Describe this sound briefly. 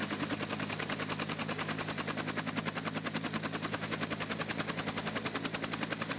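UH-1 Huey helicopter running on the ground with its T53 turboshaft engine at a steady speed. The two-bladed main rotor gives a rapid, even beat, under a steady turbine whine.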